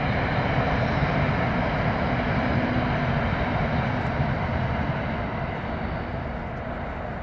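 A train passing on a nearby rail line: a steady rumble that is loudest about a second in and slowly fades away.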